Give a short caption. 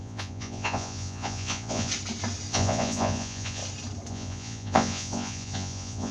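Whole spices (peppercorns, coriander seeds, dried red chillies, cinnamon and bay leaves) being dry-roasted in a hot frying pan.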